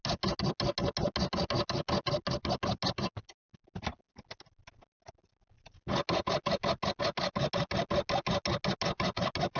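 Steel hand file rasping over the edge of an old chisel held in a bench vise, deburring it, in quick short strokes about five a second. The filing stops for about two and a half seconds with a few light clicks, then starts again at the same pace.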